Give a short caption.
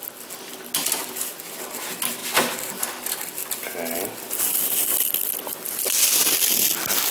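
Handling noise from work gloves gripping a plastic electrical receptacle and its stiff 12 AWG wires.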